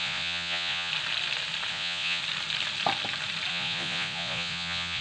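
Steady sizzling and bubbling in an aluminium wok, where water has been added to hot oil with garlic and onion browned in it, the base for a gravy. There is a brief click about three seconds in.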